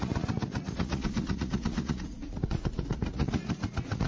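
M2 Browning .50-calibre heavy machine gun firing long, rapid bursts, the shots coming several a second with a brief lull a little past two seconds in.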